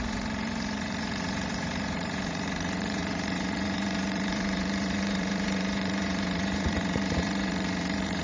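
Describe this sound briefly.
Jensen toy live-steam engine running steadily.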